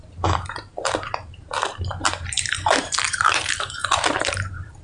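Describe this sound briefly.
A person chewing and biting crunchy food close to a clip-on microphone, from a chicken kebab meal.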